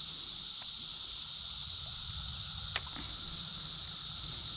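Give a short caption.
Steady high-pitched drone of insects in the trees, with low water sloshing underneath from wading in the creek, and a few faint ticks.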